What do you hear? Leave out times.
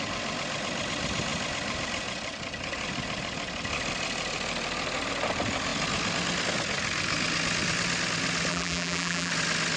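Ford 9600 tractor's six-cylinder diesel engine idling steadily.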